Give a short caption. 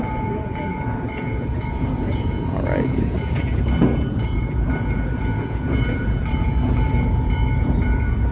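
Ex-C&O 2-6-6-2 articulated steam locomotive 1309 moving slowly with its train: a steady low rumble and hissing steam.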